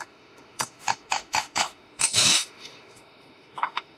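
Small sharp clicks and taps, five in quick succession, then a short scraping rustle and two faint clicks near the end, as the enamel dial of an Elgin pocket watch is pressed and seated onto its movement by hand.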